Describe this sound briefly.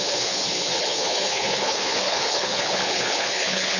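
Supercharged engine of a mini rod pulling tractor running at full throttle under load, its pitch wavering as it pulls.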